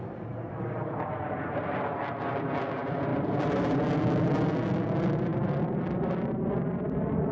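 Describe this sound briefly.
Mitsubishi F-2 fighter's single F110 turbofan jet engine, loud as the jet flies overhead.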